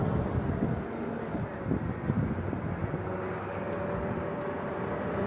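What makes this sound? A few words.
traffic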